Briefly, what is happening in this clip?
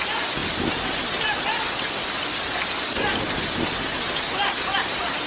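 Heavy rain pouring steadily onto wet, puddled pavement.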